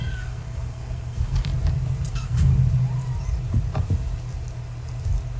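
A young kitten mewing once near the start, a short high call that rises and falls, with a fainter mew about halfway through. Light taps and scuffles of the kittens playing, over a steady low hum.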